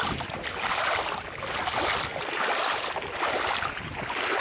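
Footsteps wading through shallow water, each step splashing and sloshing, about two steps a second.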